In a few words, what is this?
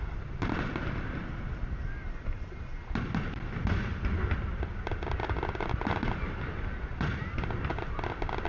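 fireworks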